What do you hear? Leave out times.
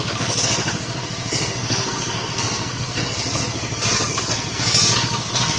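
A motor running steadily under a hiss that swells and fades.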